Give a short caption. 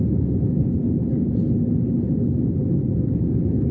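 Jet airliner cabin noise in flight from a seat over the wing: a steady, loud low rumble of engines and rushing air with a faint steady hum.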